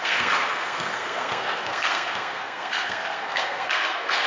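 Ice hockey play on the rink: skate blades scraping the ice in several swells of hiss, with scattered sharp clacks of sticks and puck.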